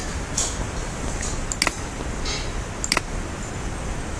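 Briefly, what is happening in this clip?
Four single computer mouse-button clicks, spaced unevenly, over a faint steady hiss.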